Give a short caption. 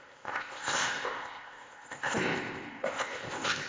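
Footsteps on loose, lifted ceramic floor tiles: six or so sharp, uneven knocks and clacks as the detached tiles shift and strike the floor bed underfoot, a sign that the tiles have come away from the floor.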